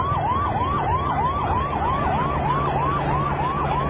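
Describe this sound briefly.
Emergency vehicle siren on a fast yelp.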